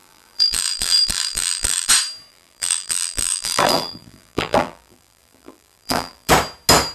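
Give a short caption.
Steel hammer tapping the threaded steel shaft of a hand drill's handle, the shaft set upright in a wooden block.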